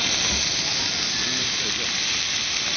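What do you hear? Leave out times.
Beef sizzling on a grill: a steady hiss.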